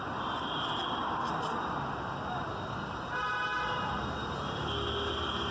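Steady hiss of static from a Baofeng BF-888S walkie-talkie's speaker while no clear reply comes through: the signal is too weak at about two kilometres range. A vehicle horn honks briefly a little past halfway.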